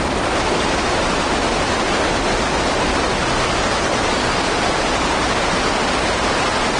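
Shallow rocky creek running over stones: a steady rush of water.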